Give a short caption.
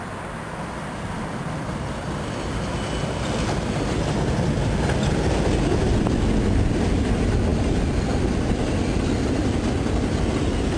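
A New York City subway train of R142A cars runs along the elevated steel track.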